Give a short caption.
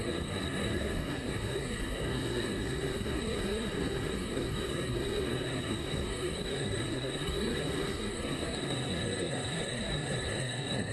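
Honda VFR800's V4 engine running at a steady high-speed cruise, its pitch nearly unchanging, under heavy wind rush and road noise on a camera mounted low by the front wheel.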